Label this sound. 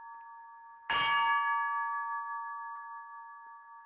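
bell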